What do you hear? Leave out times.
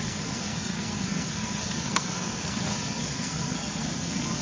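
Steady low rumbling background noise.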